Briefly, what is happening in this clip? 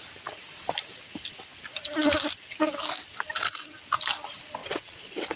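Steady high-pitched drone of forest insects, with scattered crunches and clicks from crispy fried eel being eaten by hand.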